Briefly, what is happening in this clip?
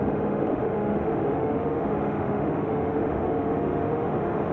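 Tohatsu 5 hp outboard motor running steadily, pushing a small boat along under way.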